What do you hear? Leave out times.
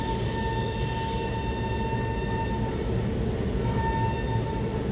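Indian Railways passenger coaches rolling past a platform as the express pulls in, with a steady rumble of wheels on rail.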